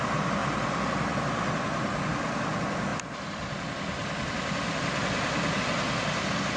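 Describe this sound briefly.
Ford 9600 tractor's six-cylinder diesel engine idling steadily.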